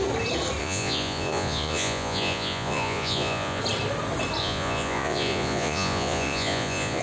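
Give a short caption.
Small birds chirping, a short falling note repeated again and again, over a steady outdoor background noise.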